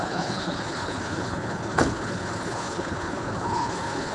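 Stopped electric train at an underground platform: a steady hum of equipment and ventilation. A two-note falling chime sounds at the start and again near the end, about four seconds apart. One sharp click comes about two seconds in.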